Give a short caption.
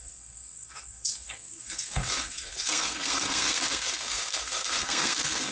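A plastic Ziploc bag being handled.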